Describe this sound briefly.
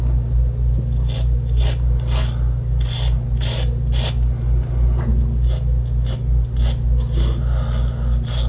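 Merkur 34G double-edge safety razor with a Wilkinson Sword blade scraping through lathered stubble in many short, crisp strokes during the first pass of a wet shave. A steady low hum runs underneath.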